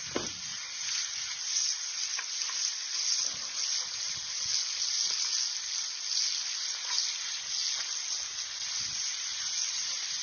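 Bacon frying, a steady high sizzle with scattered small pops as its fat renders out.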